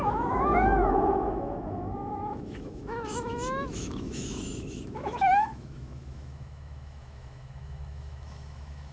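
A cat yowling three times: a long wail that rises and falls, a shorter one about three seconds in, and a sharp, loud cry about five seconds in, over a low rumble. After that only a low, steady hum remains.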